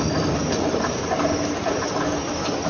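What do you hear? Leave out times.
Night-time outdoor ambience at the tail end of a thunderstorm.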